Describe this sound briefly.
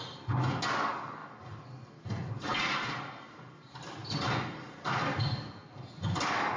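Squash rally.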